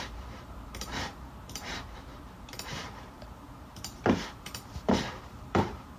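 Computer mouse clicking: three sharp clicks a little under a second apart about halfway through, with a few fainter ones earlier.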